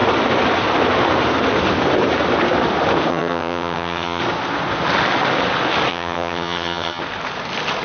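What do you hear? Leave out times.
A Mercedes Sprinter 4x4 van's mud-terrain tyres splashing and churning through a shallow, partly iced-over puddle.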